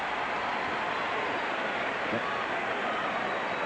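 Basketball arena crowd noise: a steady, dense din of many voices with no single sound standing out.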